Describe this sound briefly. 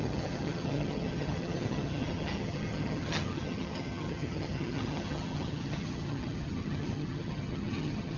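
Freight cars of a long mixed freight train rolling past close by: a steady heavy rumble of steel wheels on rail.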